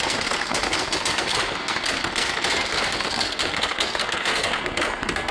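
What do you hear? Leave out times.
Firecrackers packed inside a burning Ravana effigy going off in a rapid, unbroken string of bangs and crackles.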